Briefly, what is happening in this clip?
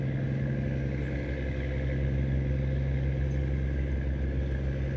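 A machine running steadily, giving an even low hum that holds without rising or falling.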